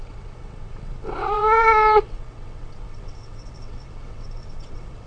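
A domestic cat meows once, a single call about a second long held at a steady pitch, about a second in.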